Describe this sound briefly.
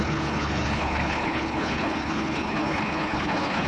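Heavy engine of a truck-mounted tree spade running as the truck drives off.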